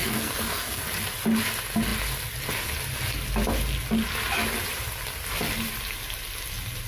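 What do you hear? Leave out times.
Beef cubes sizzling in oil in a stainless steel pot while a wooden spoon stirs them, knocking against the pot many times.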